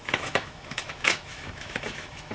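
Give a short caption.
Hands handling paper banknotes and a plastic binder pouch: irregular rustling, crinkling and light clicks.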